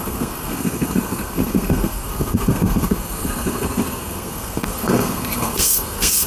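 Rubber eraser rubbing back and forth on drawing paper in quick strokes, then a sharp tap, then two quick swishes of a drafting brush sweeping eraser crumbs off the paper near the end.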